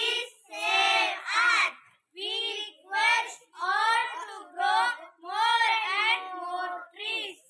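Children singing in short phrases, with brief pauses between them.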